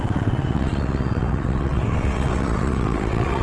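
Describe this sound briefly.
Traffic on a city street, with a motorcycle engine running close by in a steady, fast pulsing rumble.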